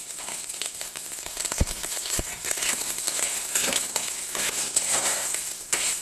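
Whole spices tempering in hot oil in a kadai: black mustard seeds, five-spice mix, dried red chillies and bay leaves sizzling, the seeds crackling and popping, with two sharp pops about one and a half seconds in.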